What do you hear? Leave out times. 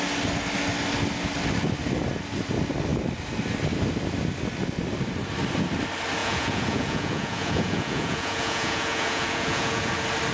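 Engine of a mobile boat hoist (travel lift) running steadily with a humming whine as it lowers a yacht in its slings.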